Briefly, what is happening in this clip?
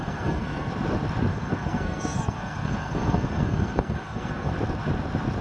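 Steady wind rush on the microphone and the hum of tyres on asphalt from a road bike ridden in a group at about 22 mph.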